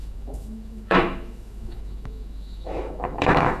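Wooden cylinder pieces of a children's block set knocked against each other and set down on a wooden tabletop: one sharp knock about a second in, then a short cluster of clacks near the end.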